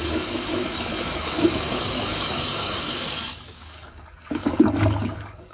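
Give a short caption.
Two flushes of 1960s American Standard Afwall wall-hung toilets through chrome flushometer valves, both very aggressive.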